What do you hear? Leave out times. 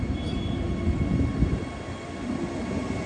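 Vande Bharat electric multiple-unit train running past, a steady rumble of its wheels on the rails.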